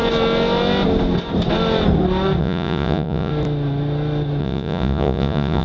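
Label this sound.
car engine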